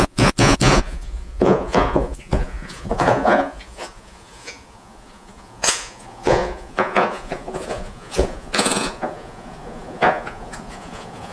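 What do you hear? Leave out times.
A leather maul striking a metal punch through leather on a rubber punching board.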